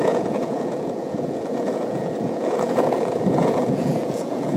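Skateboard wheels rolling fast down an asphalt road, a steady rolling noise with no braking.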